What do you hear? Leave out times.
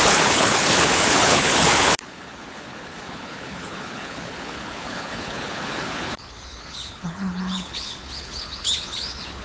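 Stream water rushing steadily over a stepped stone weir.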